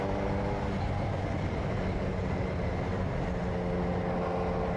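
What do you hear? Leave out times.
Yamaha MT-09's inline three-cylinder engine running at a steady cruise, over a constant hiss of wind and wet-road tyre spray.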